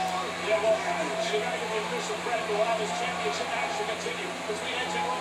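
Wrestling broadcast from a television: indistinct commentary voices throughout, with a steady low hum underneath.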